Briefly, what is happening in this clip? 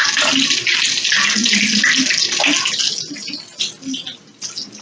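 Breaded chicken croquettes sizzling in hot grease in a skillet as they are turned with tongs.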